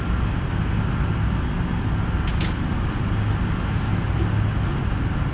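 Steady low background hum, with a single brief click about two seconds in as a control on the oscilloscope's front panel is set.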